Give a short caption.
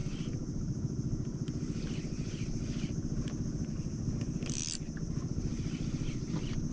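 A small boat engine running steadily with a fast, even low pulse. A few short scrapes and clicks come over it.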